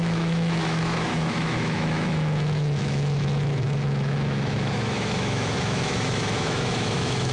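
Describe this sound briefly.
A Pro Stock pulling tractor's diesel engine running hard at high revs under full load as it drags the weight sled.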